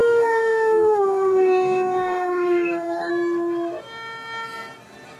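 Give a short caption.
Basset hound howling.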